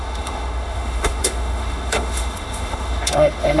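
A few sharp clicks and knocks as a fishing rod is handled, the loudest about two seconds in, over a steady low rumble. A man's voice starts near the end.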